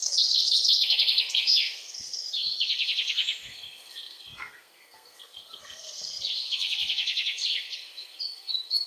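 A small bird singing loudly nearby: several fast trilled phrases, each a second or two long, a few seconds apart. A few faint knocks sound under it.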